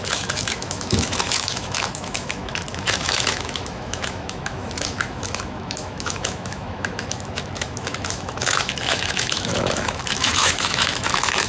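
Foil Pokémon booster pack wrapper crinkling and rustling as it is handled and opened, a run of short crackles and clicks with louder bursts about eight and a half seconds in and again near the end.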